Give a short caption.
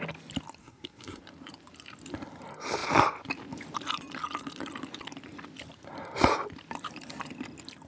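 Close-miked eating sounds of thick, chewy ramyeon noodles in spicy broth: several loud slurps, with wet chewing and small liquid sounds in between.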